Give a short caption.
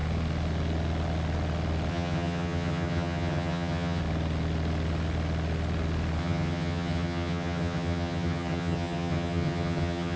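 Light propeller airplane's piston engine droning steadily in cruise, a deep even hum with no change in pitch.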